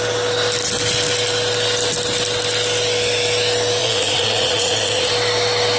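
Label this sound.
vacuum cleaner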